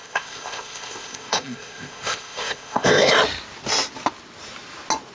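Metal bowls and a serving spoon clinking and scraping as cooked rice is dished out: a few sharp knocks, with a longer, louder scrape about two and a half seconds in.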